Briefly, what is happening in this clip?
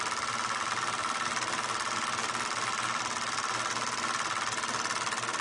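16mm film projector running: a steady mechanical whir over film hiss, with a constant high hum.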